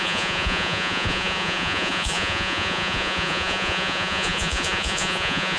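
Computer keyboard being typed on: scattered, irregular key clicks, one sharper about two seconds in and a run of them near the end, over a faint steady hum.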